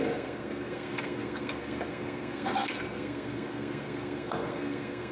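Clinks and knocks of steel as a heavy-truck drum brake shoe and its hardware are handled and fitted onto the axle: a few light knocks, then a louder clatter near the end, over a steady hum.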